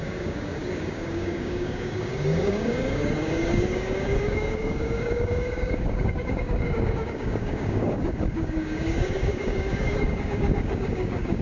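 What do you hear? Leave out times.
Electric go-kart's drive motor whining.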